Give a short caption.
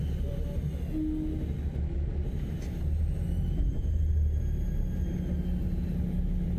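KiHa 30 and KiHa 37 diesel railcars heard from on board while moving at a crawl: a steady engine and wheel rumble, with a faint high wheel squeal that rises and fades several times.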